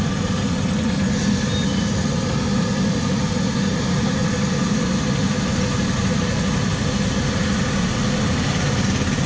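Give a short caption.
Urad dal vadas deep-frying in a large iron kadai of oil: a steady sizzle over a steady low rumble.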